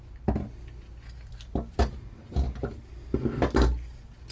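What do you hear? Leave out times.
Quick-release bar clamps and wooden handle pieces being handled on a wooden workbench: scattered clicks and clacks.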